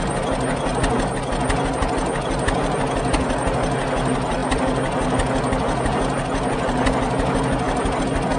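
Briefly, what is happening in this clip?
1922 International 10-20 Titan tractor's two-cylinder engine running steadily under load as it traverses a hill, a fast, even beat of exhaust knocks.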